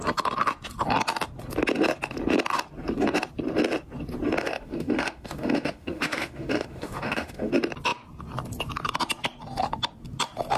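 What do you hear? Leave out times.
Dry chalk being bitten and chewed right at the microphone: a continuous run of crisp crunches and crumbly crackles.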